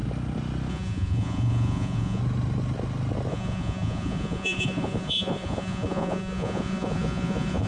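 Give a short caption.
Bajaj Pulsar N160 motorcycle's single-cylinder engine running under way, heard from the bike, its note rising and falling with the throttle over rushing wind.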